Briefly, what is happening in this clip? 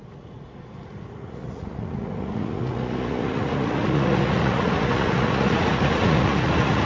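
Turbocharged 2.0-litre four-cylinder of a 2013 Audi A4 running a Stage 1 ECU tune under full-throttle acceleration, heard from inside the cabin.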